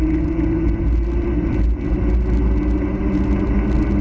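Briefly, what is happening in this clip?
Steady road noise of a fast mountain-road descent: a heavy rumble of wind and tyres.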